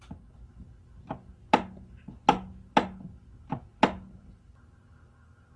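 Wall switch for a dead InSinkErator Badger garbage disposal being clicked on and off, about seven clicks over four seconds, loosely in pairs. The disposal motor does not start or run: the unit has failed.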